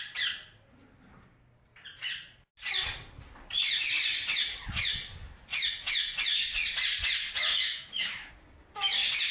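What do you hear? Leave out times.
Alexandrine and ring-necked parakeets squawking.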